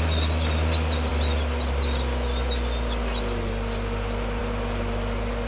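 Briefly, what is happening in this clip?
John Deere 326D skid steer's diesel engine running under load while it pushes and spreads fill dirt. The engine note dips and recovers a few times as the machine works.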